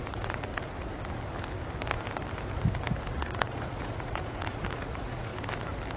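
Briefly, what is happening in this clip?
Light rain falling on a pond: scattered, irregular sharp drips and taps over a low steady rumble.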